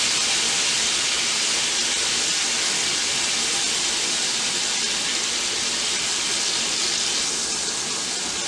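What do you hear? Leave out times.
Flour-breaded chicken fillets sizzling steadily as they shallow-fry in hot oil in a skillet.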